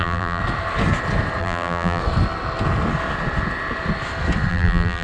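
Wind buffeting the microphone on a small boat at sea, with a faint steady hum underneath and an occasional light click.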